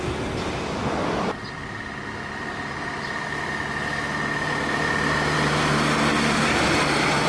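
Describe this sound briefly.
A car and several diesel trucks driving past one after another, each one's engine and tyre noise rising as it nears and fading as it goes.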